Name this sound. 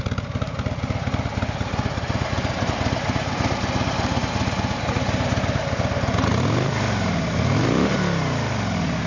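motorcycle engine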